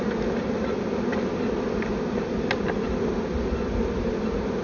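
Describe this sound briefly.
A mass of honeybees buzzing steadily around an open hive, a low even drone.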